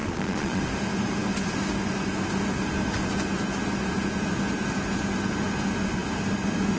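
Cabin sound of a Boeing 757-200 taxiing, its Pratt & Whitney turbofans running at low taxi thrust: a steady drone with a low hum and a thinner high whine.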